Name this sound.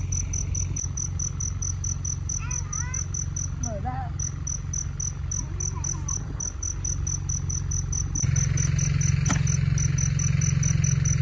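insect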